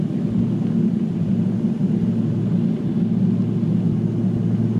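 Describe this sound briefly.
Jet engine noise inside an airliner cabin during takeoff.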